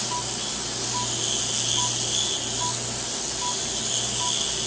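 Steady hiss of a liposuction suction machine drawing liquefied fat through a 3 mm cannula, over a low machine hum. A short high beep repeats evenly about every 0.8 s from a patient monitor.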